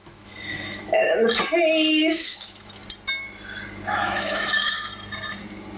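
Frozen peas tipped from a glass measuring jug into a glass mixing bowl of wet cheese-and-creamed-corn mixture, a noisy stretch about three and a half to five and a half seconds in. A short voice-like sound about one and a half seconds in, over a steady low hum.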